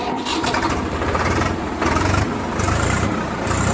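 An engine running loud with rapid low pulsing, shifting in tone several times.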